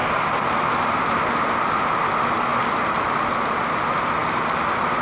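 Heavy rain pouring down onto a wet gravel yard, a steady, even hiss.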